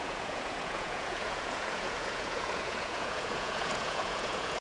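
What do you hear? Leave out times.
Shallow snowmelt forest stream rushing and babbling over stones between banks of snow, a steady wash of water noise.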